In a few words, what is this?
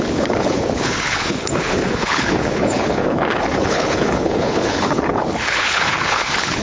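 wind noise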